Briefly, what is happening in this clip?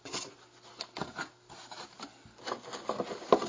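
Clear plastic bags of model kit parts crinkling and rustling as they are handled, with paper rustling and irregular light clicks and taps.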